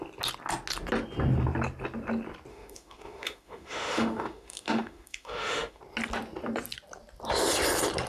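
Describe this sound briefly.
A person eating grilled fish and spaghetti, chewing with irregular crunches and many short wet mouth clicks.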